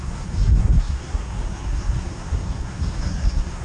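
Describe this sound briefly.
Wind buffeting the microphone in uneven low gusts, with a few faint, short high bird chirps now and then.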